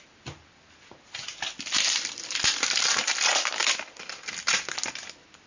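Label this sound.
card packet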